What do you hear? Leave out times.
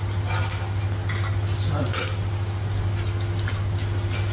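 A metal ladle stirring and scooping in a steel pot of iced fruit drink (es buah), with scattered clinks and scrapes of ladle, pot and cups over a steady low hum.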